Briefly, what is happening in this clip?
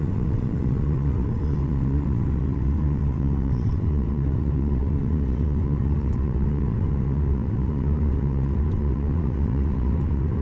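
Steady cabin noise inside a Boeing 737 MAX 8 descending on approach: a loud, even low rumble of airflow and the CFM LEAP-1B engines, with a faint steady hum.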